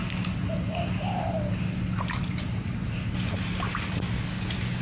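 Small splashes and drips of muddy ditch water as hands grope through it, with a sharp click about four seconds in. A bird calls faintly once.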